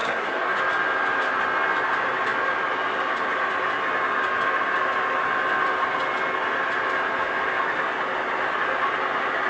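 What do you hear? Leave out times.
DCC sound from OO gauge model diesel locomotives: recorded diesel engine sound played steadily through their small onboard speakers, with a few fixed tones over a constant hiss.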